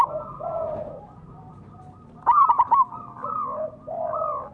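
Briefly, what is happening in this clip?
Zebra dove (perkutut) singing.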